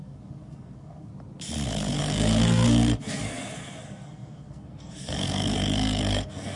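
Sleeping boxer dog snoring: two long rasping snores, the first growing louder and cutting off sharply, the second a few seconds later.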